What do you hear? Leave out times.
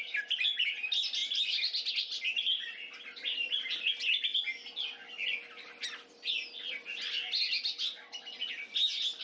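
Several caged red-whiskered bulbuls singing at once, their short, bright phrases overlapping with barely a pause, over a faint steady hum.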